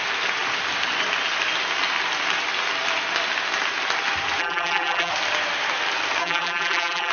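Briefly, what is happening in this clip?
Concert audience applauding steadily and without a break.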